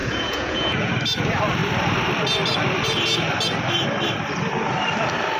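Crowd chatter: many men talking at once. In the middle, a quick run of short, high-pitched beeps sounds over it.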